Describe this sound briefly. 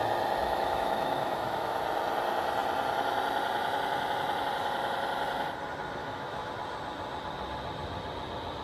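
Whine of radio-controlled model machines' electric motors, rising and falling in pitch as they speed up and slow down, with a few abrupt changes in sound.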